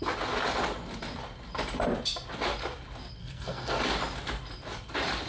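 Small bike parts and tools being handled and rummaged through: irregular rustling and clattering with a few light metallic clinks, as spacers are searched out for the bottom bracket.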